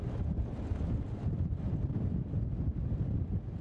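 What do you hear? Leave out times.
Steady, loud low rumble of a moving vehicle's road and wind noise, with wind buffeting the microphone.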